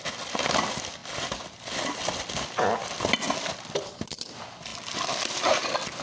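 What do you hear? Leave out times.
Plastic bubble wrap crinkling and rustling as it is pulled off ceramic dishes, in irregular handfuls with short pauses, with an occasional light clink of the dishware.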